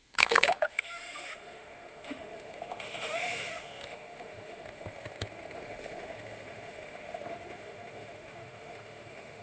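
Sea water heard through a GoPro's waterproof housing: a loud splash about half a second in as the camera goes under, then a steady muffled underwater rush with a low hum and a few sharp clicks.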